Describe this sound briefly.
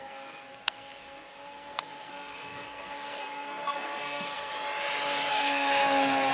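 Twin-engine radio-controlled model warbird flying past.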